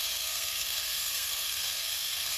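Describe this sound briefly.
The small electric motors of a homemade model super seeder and tractor are running with a thin whine.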